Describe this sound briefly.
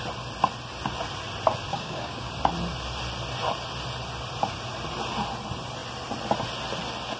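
Crumbled ground pork sausage sizzling as it browns in a skillet.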